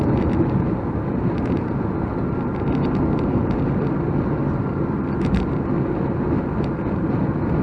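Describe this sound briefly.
Nissan Micra K12 driving at steady speed, heard from inside the cabin: a continuous drone of engine and tyre noise, with an occasional light knock.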